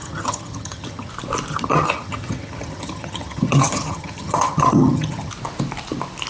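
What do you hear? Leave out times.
A dog crunching and gnawing on pork bones.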